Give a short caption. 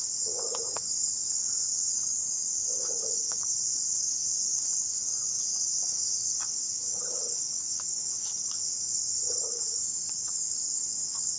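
Dense, steady, high-pitched insect chorus in summer woodland.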